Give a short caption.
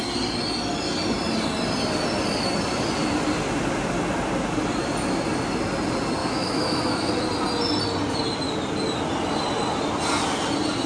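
KTX-Eum electric train pulling along the platform and slowing to a stop.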